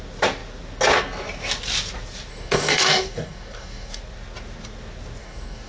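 Hands handling things at a boilie rolling table: a few short knocks and clatters, the loudest about a second in and around three seconds in, then a few faint ticks.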